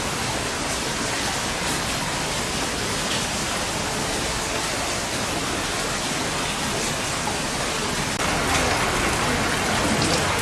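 Torrential rain falling steadily, an even hiss of rain on surfaces that grows louder about eight and a half seconds in.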